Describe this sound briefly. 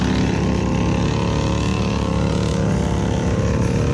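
2016 Honda Rubicon ATV's single-cylinder engine running close up as it rides through mud, its pitch rising and falling over and over as the throttle is worked.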